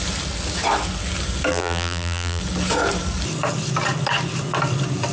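Wooden spatula stirring and scraping chopped capsicum and onion through thick masala in a non-stick frying pan, over a low sizzle of frying. The scraping strokes come irregularly, more often in the second half.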